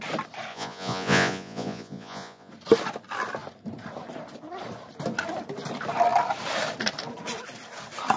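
Irregular scrapes and slaps of a hand tool working wet concrete over steel reinforcement mesh, with one sharp knock about three seconds in. A few short pitched calls sound in the background around the middle and near the end.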